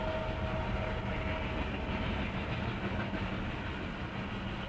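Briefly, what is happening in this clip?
Freight train of tank cars rolling past, steel wheels rumbling and clacking on the rails, slowly getting quieter, heard from inside a parked car.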